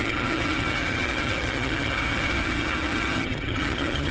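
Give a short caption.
LS V8 engine of a rock bouncer buggy running hard under load up a hill climb, very loud from inside the open cage.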